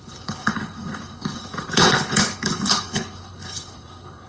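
Light clicks and scratches of the old strings and bridge pins being handled on an acoustic guitar's bridge, with one sharp click a little over one and a half seconds in.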